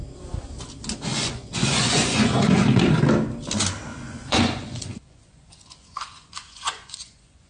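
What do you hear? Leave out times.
Metal baking tray carrying a steel cake ring being handled into an oven: clattering knocks and metal scraping against the oven rails, in several spells.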